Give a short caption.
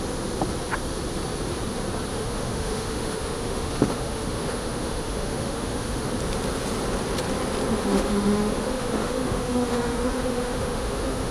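Honeybees buzzing steadily around an open hive.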